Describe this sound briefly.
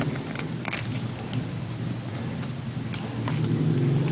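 Small handling noises of fishing line and a hook being worked around a whittled wooden knot-tying stick: scattered ticks and scratches.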